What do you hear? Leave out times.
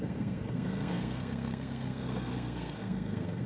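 A small outboard motor on a sailboat being started.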